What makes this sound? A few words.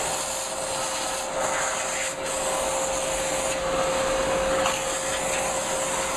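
vacuum cleaner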